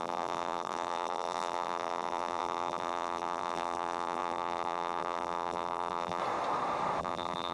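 A motorcycle riding along in traffic: a steady rush of road and wind noise with the engine running underneath, and a single short click about half a second in.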